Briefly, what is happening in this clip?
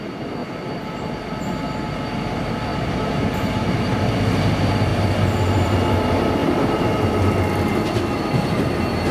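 Irish Rail 071 class diesel locomotive, with its EMD V12 two-stroke engine, grows louder as it approaches and passes with a low engine hum. The rake of Tara Mines ore wagons follows, rolling past with wheel clatter and bouts of high-pitched wheel squeal.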